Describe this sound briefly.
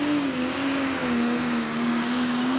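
Pro Stock pulling tractor's turbocharged diesel engine running at high revs under load.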